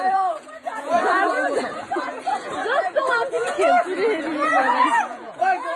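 A group of voices talking and calling out over one another, loud and overlapping.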